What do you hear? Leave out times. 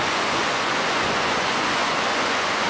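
Loud, steady rush of white water pouring over the stepped face of a river weir and churning in the standing waves below it.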